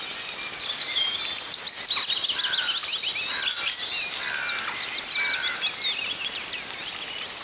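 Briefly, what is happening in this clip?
Songbirds singing.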